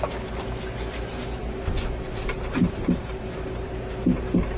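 Scattered light clicks and knocks of metal parts in an old RCA Victor record changer mechanism being worked by hand, over a faint steady hum.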